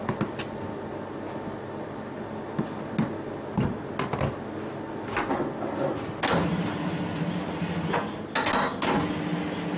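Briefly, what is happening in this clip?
Knife and pastry dough knocking and clicking on a stainless steel work table, a scatter of sharp taps and thuds.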